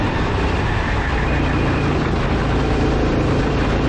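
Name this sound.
go-kart engine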